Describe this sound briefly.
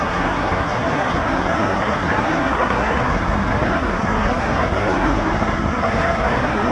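Heavy rain and running water with car tyres swishing through flooded streets: a dense, steady hiss.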